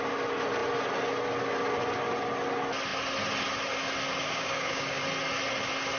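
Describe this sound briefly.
Kuhn SPV 15.1 DL self-propelled TMR feed mixer's cutter head milling silage and loading it into the mixing tub, a steady mechanical whirring and grinding. The sound changes abruptly a few times.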